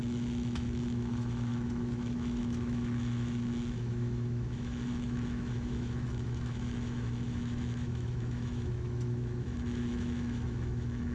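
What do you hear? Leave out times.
ATR 72-600's Pratt & Whitney PW127M turboprop and six-blade propeller at takeoff power, heard from inside the cabin: a loud, steady propeller drone with a deep hum and its overtones over a low rumble, through the takeoff run and liftoff.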